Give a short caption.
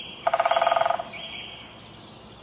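Woodpecker drumming on wood.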